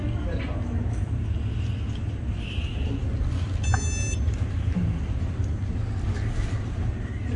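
Windcave iPP350 card-payment terminal giving a single short, high beep about three and a half seconds in as a contactless debit card is tapped on it, signalling the card has been read. A steady low hum runs underneath.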